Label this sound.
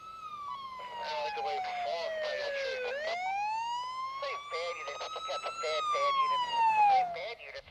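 siren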